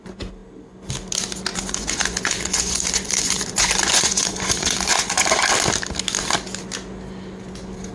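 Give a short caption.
Foil wrapper of a 2021 Topps Heritage baseball card pack being torn open and crinkled by hand. A few light rustles come first.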